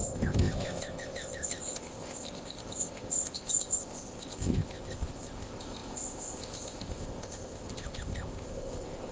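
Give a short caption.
Flock of small songbirds chirping: many short, high, thin calls and a few quick trills, scattered and overlapping.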